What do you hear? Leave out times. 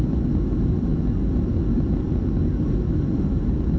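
Cabin noise of a Boeing 737-300 rolling on the ground: a steady, deep rumble from its CFM56 engines and the wheels, heard from inside the cabin.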